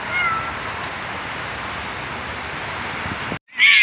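Cats meowing over a steady outdoor hiss: a faint short falling mew about half a second in, then, after a sudden brief dropout, one loud meow falling in pitch at the very end.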